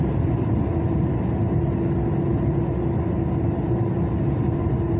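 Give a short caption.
Car driving along a highway, heard from inside the cabin: steady engine and tyre-on-asphalt rumble, with a hum that slowly rises in pitch.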